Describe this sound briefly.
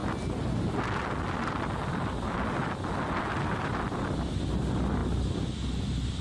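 Wind buffeting the microphone over the steady rush of churning water and falling water from Niagara's American Falls, heard from a moving boat.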